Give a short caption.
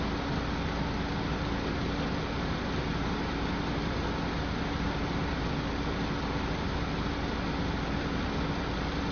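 A 2007 Nissan Diesel Space Runner RP city bus's diesel engine idling at a standstill, heard inside the passenger cabin as a steady hum.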